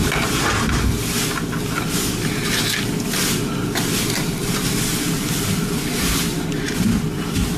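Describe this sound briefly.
Crisp corn tortilla shells being set down one after another in a disposable aluminium foil pan: scattered light taps, rustles and crinkles.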